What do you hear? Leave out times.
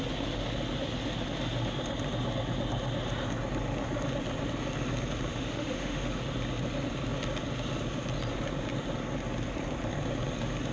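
HO scale model train running along the track: a steady motor hum and rolling rumble, with a few scattered clicks.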